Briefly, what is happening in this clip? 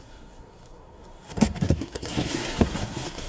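Household items being rummaged through and moved: a few separate knocks.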